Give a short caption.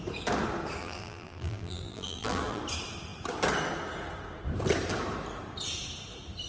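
Squash rally.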